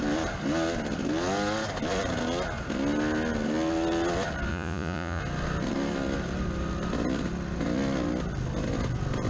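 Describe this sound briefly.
KTM 990's V-twin engine under way on a dirt trail, its pitch rising and falling several times as the throttle is opened and closed.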